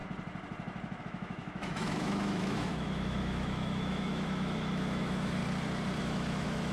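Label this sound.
sawmill engine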